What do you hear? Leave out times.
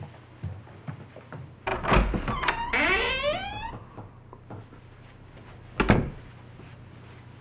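A woman's wordless, disgusted groan.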